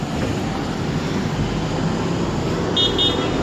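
Steady street traffic noise, with two short high-pitched car-horn toots a little after two and a half seconds in.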